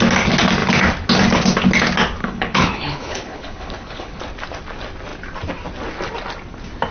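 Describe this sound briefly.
A sealed pickle container full of raw vegetables and brine being turned over and over by hand to mix it.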